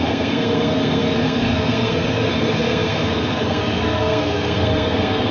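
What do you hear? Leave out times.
Heavily distorted electric guitar holding a dense, steady wall of noise and feedback at a live rock show, with several sustained tones running through it.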